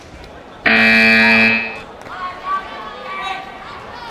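Competition scoreboard timing buzzer sounding one loud, steady tone for about a second, starting a little under a second in. It marks the end of the rest period between rounds.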